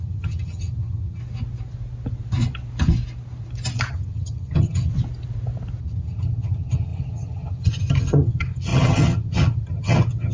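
Scattered light clicks and taps of a C3 Corvette's metal instrument-cluster housing being handled and set down on a workbench, busier and louder near the end, over a low steady hum.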